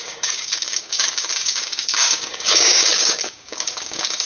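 Foil wrapper of a Yu-Gi-Oh! booster pack crinkling and tearing as it is opened by hand. The crinkling runs continuously, loudest about halfway through, and stops abruptly at the end.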